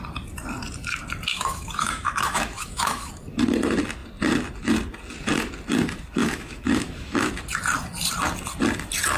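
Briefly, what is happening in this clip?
Hard clear ice cubes being bitten and chewed: a rapid run of sharp cracks and crunches with brief pauses between mouthfuls.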